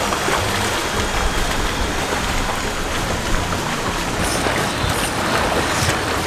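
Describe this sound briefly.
Pool water splashing and rushing as a swimmer slides in and swims front crawl.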